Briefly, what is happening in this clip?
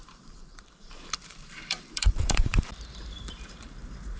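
Spinning reel and rod being handled: light clicks.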